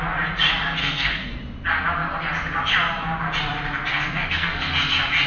Railway station, Kraków, Poland - (122 BI) Distored announcements
Binaural recording of a distorted announcement and a passing train made from a platform perspective.
Recorded with Soundman OKM on Sony PCM D100